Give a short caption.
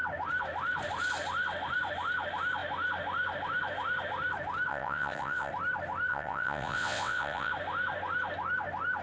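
Ambulance siren on a fast yelp, heard from inside the ambulance's cab.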